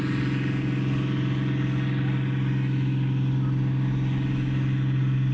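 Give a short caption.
John Deere farm tractor's diesel engine running hard and steady under full load while it drags a weight-transfer pulling sled, its pitch holding level.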